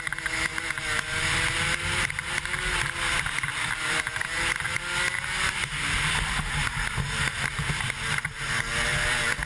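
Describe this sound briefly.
A 125cc single-cylinder two-stroke kart engine under hard acceleration. Its pitch climbs steadily through each straight and drops sharply for the braking zones, several times over. Heavy wind buffeting on the helmet-mounted microphone runs underneath.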